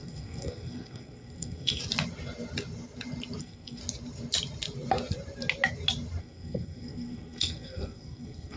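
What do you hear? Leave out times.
Wet eating sounds of a seafood boil: scattered sharp clicks and smacks of chewing and of fingers peeling shrimp and handling mussel shells.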